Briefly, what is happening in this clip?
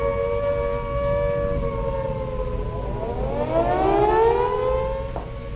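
Air-raid sirens sounding an air-raid warning.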